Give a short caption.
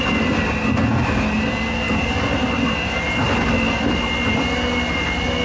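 Electric hand mixer running steadily with a high whine, its beaters working heavy cream into mashed potatoes in a metal pot, with a few brief knocks along the way.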